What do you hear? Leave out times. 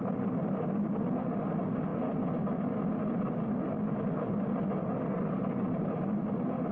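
Rocket engine of a Jupiter missile firing at launch.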